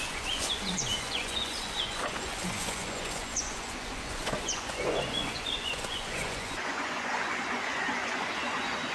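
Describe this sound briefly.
Rural outdoor ambience: small birds chirping.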